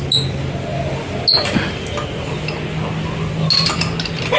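Metal spark plug socket clinking and clicking against the spark plug and cylinder head of a motorcycle's twin-cylinder engine as it is fitted on to undo the plug. There are a few short ringing pings in the first second and a half, then a cluster of clicks and a knock near the end, over a faint steady hum.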